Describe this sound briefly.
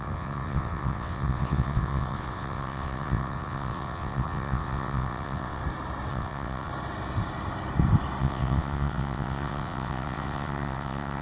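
Kubota tractor's diesel engine running steadily under load as it works a flooded rice paddy, growing a little louder as it comes nearer.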